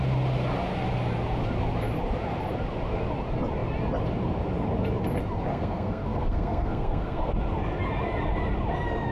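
Wooden rail trolley being shifted by hand on the track, giving a few sharp knocks over a dense, wavering outdoor background.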